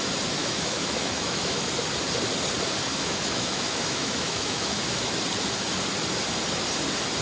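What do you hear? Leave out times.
Forest stream flowing, a steady, unbroken rush of water.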